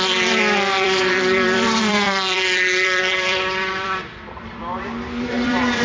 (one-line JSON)
{"title": "Castle Donington, UK - British Motorcycle Grand Prix 2003 ... 250 ...", "date": "2003-07-12 15:10:00", "description": "British Motorcycle Grand Prix 2003 ... 250 qualifying ... one point stereo mic to mini-disk ... commentary ... time approx ...", "latitude": "52.83", "longitude": "-1.37", "altitude": "81", "timezone": "Europe/London"}